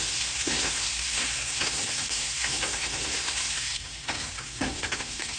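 Vegetable and mashed-potato masala sizzling in a nonstick frying pan while it is stirred with a wooden spatula, with scrapes and taps of the spatula against the pan. The sizzle drops off abruptly about three and a half seconds in, leaving mostly the scraping strokes.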